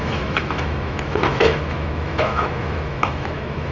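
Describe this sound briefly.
Light clicks and rustles of paper cards and a small plastic drawer organizer being handled.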